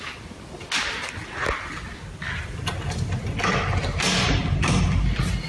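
A handful of light, irregular clicks and knocks, the loudest about a second in and one and a half seconds in, over a faint low hum.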